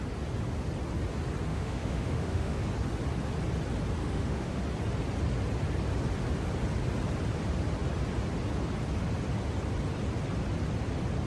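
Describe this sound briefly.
Small waterfall pouring over rocks and crashing into the frothy pool below: a steady, loud rush of water.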